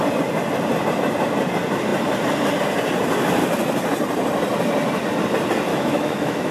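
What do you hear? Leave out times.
Freight cars (boxcars, covered hoppers and tank cars) rolling steadily past on the track: the continuous noise of steel wheels running on the rails.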